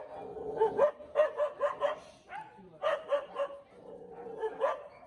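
Dog barking in a rapid run of short, sharp barks, several a second with brief pauses between runs.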